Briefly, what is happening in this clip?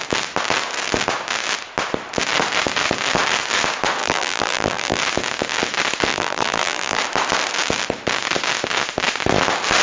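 Lesli Super Mad Dentist consumer firework battery firing. It opens with a loud, dense rush of shots.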